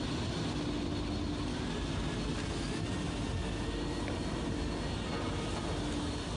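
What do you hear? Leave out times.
Steady din of a veneer slicer and other woodworking machinery running on a factory floor.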